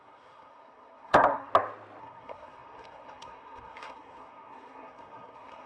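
Two sharp knocks close together about a second in. Then soft rustling and light clicks as loose oat crumble is spread and pressed into a metal baking pan by gloved hands.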